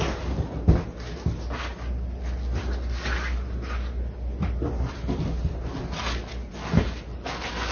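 Plastic-wrapped stroller parts rustling and knocking as they are handled and pulled out of a cardboard box, with a dull thump about half a second in and another near the end.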